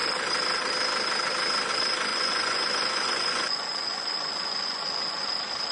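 A car engine running close by with a steady hum. About three and a half seconds in it drops to a fainter engine sound. Insects keep up a steady high trill throughout.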